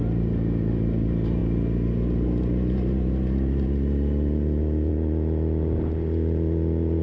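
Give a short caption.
Race motorcycle engine heard from on board at low revs as the bike rolls slowly.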